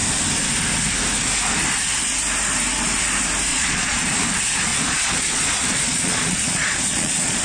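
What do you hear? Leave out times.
High-pressure wash lance spraying water against a car's alloy wheel and the wet concrete floor: a steady loud hiss with splashing, rinsing the wheel cleaner off the rim with clear water.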